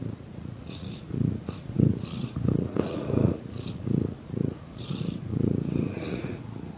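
Domestic cat purring while it dozes, faint and close up, in soft rhythmic pulses about twice a second. The sound breaks off suddenly near the end.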